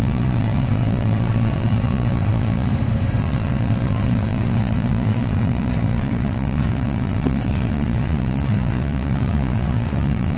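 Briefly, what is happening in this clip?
Steady cabin noise of an Airbus A350-1000 descending on approach: a low rumble of airflow and its Rolls-Royce Trent XWB-97 engines, with a faint engine tone drifting slowly in pitch.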